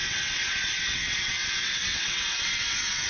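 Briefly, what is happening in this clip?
Angle grinder with a cutting disc running under load, cutting through the metal hinge bracket of an aluminium ladder to take its legs off.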